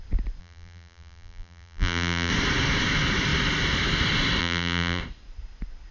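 Hot air balloon's propane burner firing in one blast of about three seconds, starting suddenly about two seconds in and cutting off a little after five seconds.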